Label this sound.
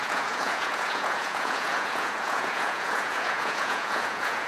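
applause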